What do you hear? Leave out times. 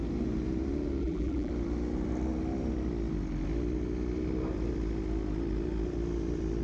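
Superbike engine running at low revs, its pitch wavering gently up and down, over a steady low rumble.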